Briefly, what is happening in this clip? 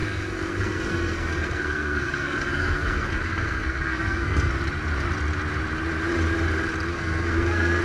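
A dune buggy's Suzuki GSX 600 inline-four motorcycle engine running while driving, heard from on board.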